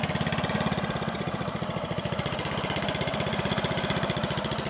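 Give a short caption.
Small single-cylinder engine of a homemade mini tractor running with a fast, even chugging.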